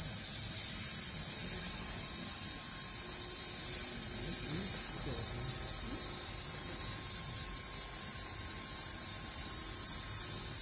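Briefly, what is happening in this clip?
Large-format automatic sewing machine running as it stitches leather, a steady high-pitched whine.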